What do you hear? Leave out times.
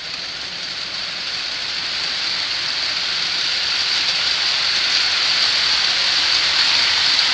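Model train running on the layout: a steady whirring hiss that swells, dips and swells again.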